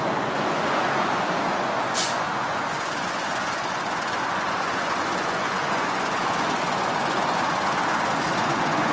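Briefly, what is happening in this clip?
Diesel engines of two lifting cranes running steadily.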